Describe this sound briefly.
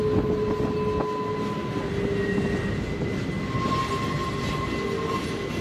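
Canadian National double-stack container cars rolling through the tight curve of a rail cloverleaf.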